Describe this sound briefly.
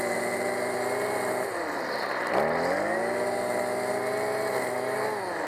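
Stihl FS 55 brush cutter's two-stroke engine running at high revs while its nylon line head cuts tall grass.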